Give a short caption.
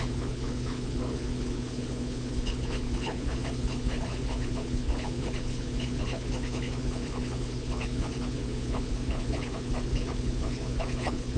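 Felt-tip marker writing on paper: faint, short scratchy strokes coming in little clusters as letters are formed. A steady low hum runs underneath.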